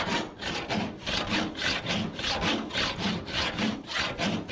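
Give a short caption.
Disston handsaw, made for cutting metal trim, sawing through aluminum tubing with quick, even back-and-forth strokes.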